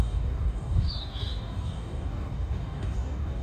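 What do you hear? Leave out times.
Japanese bush warbler (uguisu) calling.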